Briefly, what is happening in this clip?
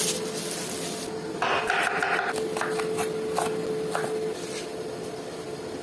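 Kitchen meat-prep strikes: cleaver and meat-mallet whacks on minced beef over a wooden board, coming in several short runs of rapid blows.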